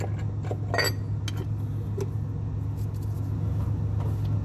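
Light metallic clinks of an aluminium rear-main-seal installer tool being fitted onto the crankshaft of a Mack/Volvo engine, a few separate taps with the loudest about a second in, over a steady low hum.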